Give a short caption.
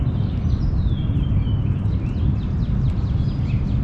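Small birds chirping on and off over a steady low rumble.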